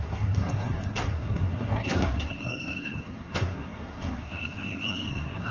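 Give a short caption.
Rear-loader recycling truck's diesel engine running, with knocks and clatter as a recycling cart is lifted, tipped into the hopper and banged down by the cart tipper.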